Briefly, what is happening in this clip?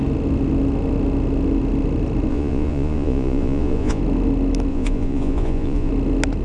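Cockpit noise of a Beechcraft King Air 200 twin turboprop in flight.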